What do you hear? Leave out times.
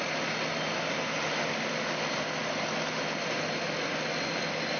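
Tracked rice combine harvester's diesel engine running steadily as the machine crawls along the road, a constant heavy hum with a thin high whine over it.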